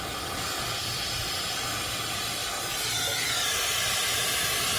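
Oxy-acetylene brazing torch burning with a steady hiss, which turns brighter and sharper about halfway through.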